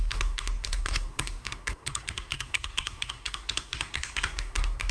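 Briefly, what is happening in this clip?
Typing on a mechanical keyboard with tactile brown-type switches.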